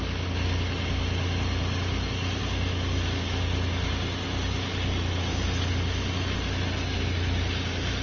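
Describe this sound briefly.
A steady low engine drone with a fast throb underneath, like a motor idling.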